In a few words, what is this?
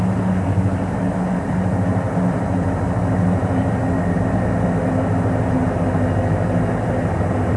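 diesel locomotive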